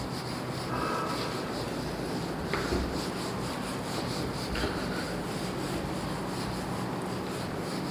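Whiteboard duster rubbing across a whiteboard, wiping off marker writing in continuous strokes.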